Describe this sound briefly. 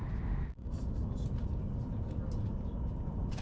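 Running noise of a Hokuriku Shinkansen train heard from inside the passenger cabin.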